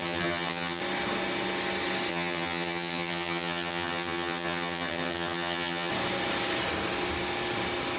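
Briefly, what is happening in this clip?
CNC metal-spinning machine running, the spindle turning a steel workpiece on the mandrel: a steady mechanical hum with several held tones over a whirring noise.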